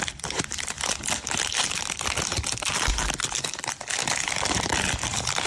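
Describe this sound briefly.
Foil wrapper of a Mosaic football trading-card pack being torn open by hand: continuous crinkling and tearing crackle.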